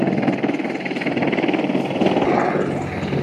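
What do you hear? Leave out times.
AH-64 Apache helicopters running, their twin turboshaft engines and turning main rotors making a steady drone.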